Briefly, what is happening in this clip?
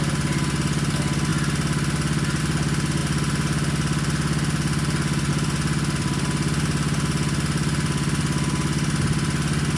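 Steady drone of a small engine running at a constant speed, with a faint high hiss over it.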